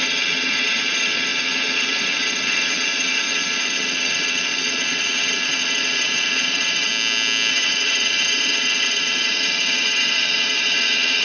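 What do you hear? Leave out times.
AC TIG welding arc on aluminum, set to 120 Hz at about 90 amps with 4043 filler, buzzing steadily while beads are laid.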